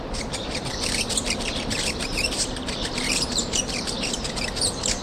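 Birds chirping and twittering in bush: many short, high chirps overlapping throughout.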